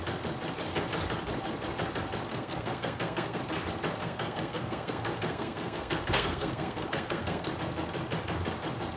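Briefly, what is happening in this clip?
CNY E900 computerized embroidery machine stitching a design.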